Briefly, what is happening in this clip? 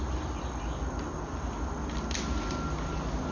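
Steady high-pitched insect trill with short bursts of bird chirps and repeated short, even whistled notes.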